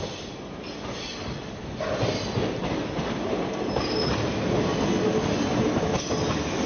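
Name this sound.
train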